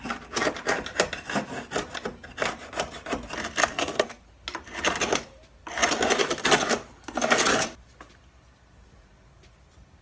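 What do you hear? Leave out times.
Rough scraping and rubbing against a wooden door jamb.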